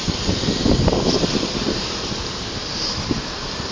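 Steady street traffic noise with a rough low rumble, louder for about a second near the start.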